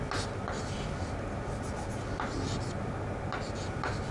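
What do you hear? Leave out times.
Chalk writing on a chalkboard: about ten sharp, unevenly spaced taps as the chalk strikes the board, with faint scratching between them.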